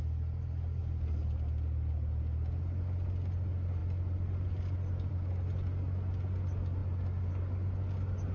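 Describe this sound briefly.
Cab sound of a 1992 GMC Sonoma pickup under way: its 4.3-litre V6 and the road make a steady low hum.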